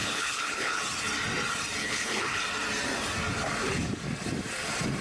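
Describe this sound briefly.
Continuous loud rushing vehicle noise with a dense, irregular crackle, holding steady throughout.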